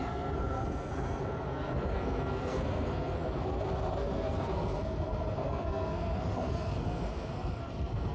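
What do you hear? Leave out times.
A Washington Metro 7000 Series subway train departing and accelerating past, its wheels and running gear rumbling with high whining tones that drift in pitch.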